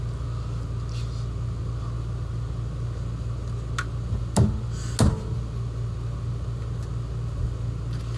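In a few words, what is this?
cough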